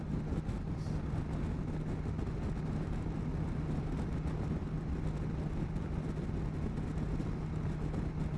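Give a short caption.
BMW S1000 XR's inline-four engine running at a steady cruising speed, holding one constant note, under continuous wind rush on the helmet-mounted microphone.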